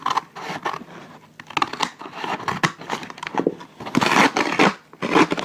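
Scissors snipping through a paper mailing package, with the paper crinkling as it is handled; the loudest snips come in the second half.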